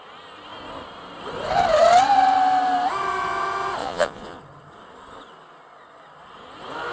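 FPV quadcopter's motors whining as the throttle is punched: the pitch climbs about one and a half seconds in, steps higher, and falls away around the middle after a short click. The whine then rises again near the end.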